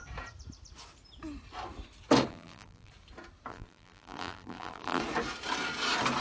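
Tractor radiator scraping and knocking against its sheet-metal shroud as it is worked loose and lifted out: one sharp knock about two seconds in, then a longer rough scraping near the end.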